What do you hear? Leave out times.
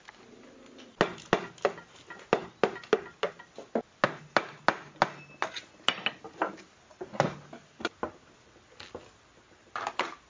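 Steel parts and hand tools clinking and knocking while an old lathe's cross slide and tool post are taken apart by hand.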